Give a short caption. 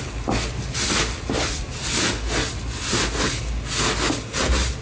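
Hands pressing and pulling a grainy blue slime, which crackles in quick bursts of pops.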